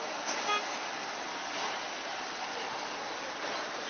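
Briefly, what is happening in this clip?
Steady road and traffic noise heard from inside a moving car.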